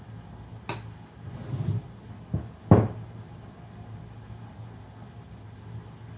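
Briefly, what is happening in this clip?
A few knocks and clunks of a glass and a blender jug being handled and set down on a tabletop while milkshake is poured.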